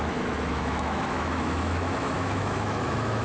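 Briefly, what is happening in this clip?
Street traffic dominated by the low, steady rumble of a Scania 144L truck's V8 diesel engine as it moves slowly with a heavy load, with cars running alongside.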